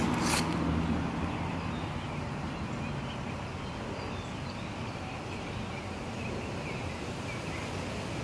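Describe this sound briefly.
Outdoor background.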